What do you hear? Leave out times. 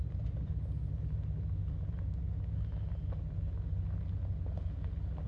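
Jeep Wranglers driving slowly past on a dirt road: a steady low engine rumble.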